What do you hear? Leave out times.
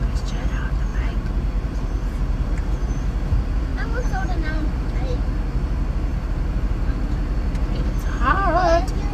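Steady low rumble and hum of a car, heard from inside its cabin, with voices at times.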